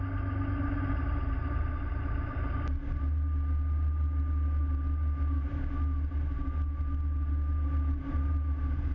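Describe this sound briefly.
Pilot boat's engines running steadily under way: a heavy low rumble with a steady hum and a thin, slightly wavering whine.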